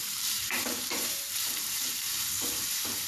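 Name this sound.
frying onions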